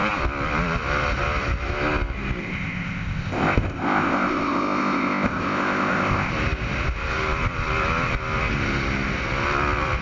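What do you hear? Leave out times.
Motocross dirt bike engine, heard from the rider's helmet, revving hard and falling back over and over as the rider works the throttle and gears around the track.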